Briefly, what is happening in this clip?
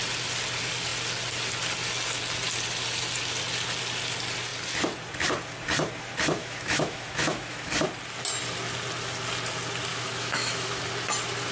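Chicken pieces and sliced green onion frying in a pan, with a steady sizzle.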